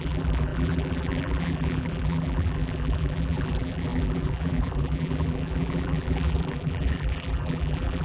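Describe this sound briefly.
Freight train passing close by: diesel locomotives and freight cars rolling on the rails, with a steady low drone.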